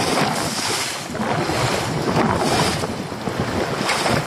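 Wind buffeting the microphone over choppy sea, with waves slapping and splashing against the hull of a small open boat in several brief surges.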